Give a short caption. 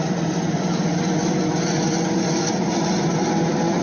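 Self-propelled forage harvester chopping standing corn beside a tractor pulling a silage wagon: a steady drone of engines and chopping machinery that grows louder as the machines approach.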